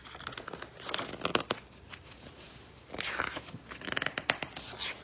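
Pages of a paperback picture book being turned by hand: a few soft paper rustles and flicks, about a second in and again around three and four seconds in.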